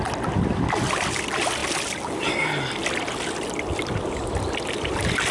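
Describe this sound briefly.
Wind on the microphone with lake water moving at the bank, a steady rushing noise broken by a few sharp crackles.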